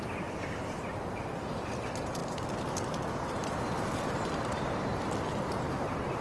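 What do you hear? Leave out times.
Outdoor city ambience: a steady rush of background noise.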